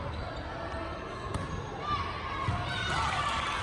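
Volleyball being struck during a rally on an indoor court, with a sharp hit of the ball about one and a half seconds in, over the steady din of players' calls in the gym.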